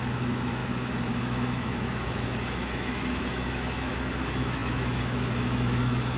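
Steady low engine drone with a rushing hiss, swelling slightly twice.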